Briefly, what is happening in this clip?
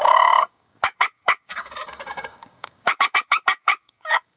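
Wild turkey gobbler gobbling.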